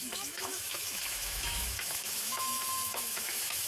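Flatbread frying in oil in a shallow pan, with a steady sizzle, the scrape of a spatula turning it, and scattered sharp taps.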